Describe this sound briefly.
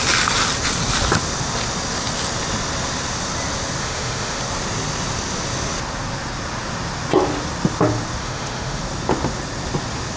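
Gloved hands handling raw pork rib racks in a stainless steel tray.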